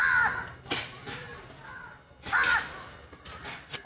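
A crow cawing: two clear caws, one at the start and one about two and a half seconds in, with fainter calls between them.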